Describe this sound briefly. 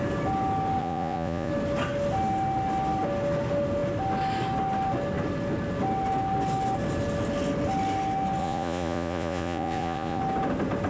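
New K3 Premium economy-class passenger coaches rolling past at a level crossing, with steady wheel-and-rail noise.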